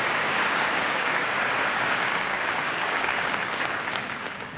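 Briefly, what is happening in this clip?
Large audience applauding steadily, slowly dying away.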